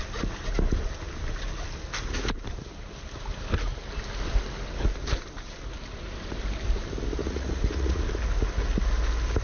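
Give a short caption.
Jeep crawling slowly along a rocky creek bed: a steady low engine and drivetrain rumble, with tyres knocking and crunching over rock ledges and gravel and churning through shallow water. Wind and rumble buffet the microphone on the outside of the vehicle.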